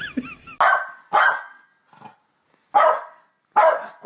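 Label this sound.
dog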